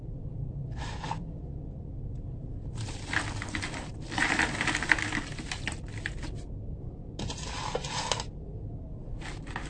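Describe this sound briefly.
A soaked chunk of concrete being crushed and crumbled by hand in a bucket of water.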